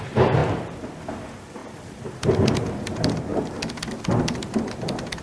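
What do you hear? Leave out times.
Thunderstorm: steady rain with several rolls of thunder.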